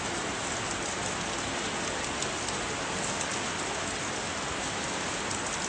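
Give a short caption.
Heavy rain falling steadily, an even hiss of rain on water and concrete.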